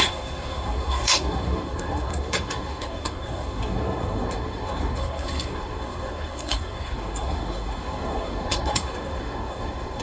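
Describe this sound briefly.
Light metallic clicks and taps as a metal shield plate is seated on a VCR chassis and its screws are driven in with a screwdriver.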